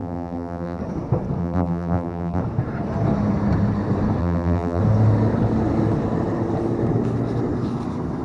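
Double-deck electric tram, London car 331, passing close on street track: a low rumble of wheels on rails and motors, loudest about five seconds in as it goes by, then fading as it moves away. A few sharp knocks in the first two seconds.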